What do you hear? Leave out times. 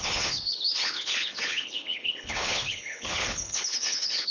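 Birds chirping and singing, with repeated short scrapes and taps from a small trowel working wet cement.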